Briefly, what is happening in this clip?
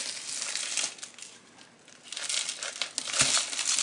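Thin clear plastic nursery pot being squeezed and crinkled by hand to loosen the root ball for repotting.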